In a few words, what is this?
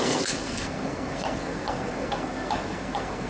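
kitchen torch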